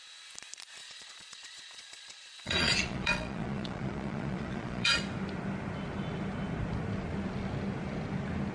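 Serving utensils clinking against a ceramic bowl and a stainless steel pan while noodles and sauce are dished up. There are faint small ticks at first, then sharp clinks about two and a half, three and five seconds in, over a steady low hum that comes in partway through.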